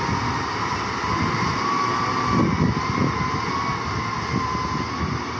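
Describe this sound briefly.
Diesel engine of a LiuGong wheel loader running under load as it drives with a full bucket, a steady low rumble with a thin, slowly wavering whine over it.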